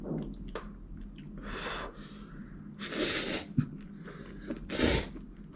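Instant spaghetti noodles slurped from the bowl: four short, noisy slurps about a second apart, starting about one and a half seconds in.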